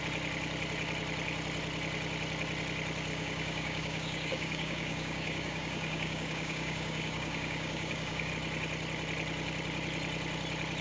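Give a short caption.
Kubota B1161 compact tractor's three-cylinder diesel engine idling steadily.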